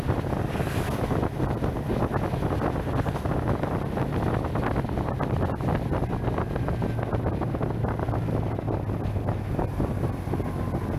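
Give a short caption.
Heavy wind buffeting on a helmet-mounted microphone while riding a SYM Maxsym TL 508 maxi-scooter at speed, with the scooter's parallel-twin engine running steadily underneath.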